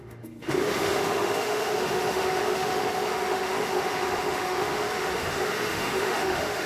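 Black & Decker electric jigsaw switched on about half a second in and running steadily as it cuts through a wooden poplar dowel, stopping just before the end.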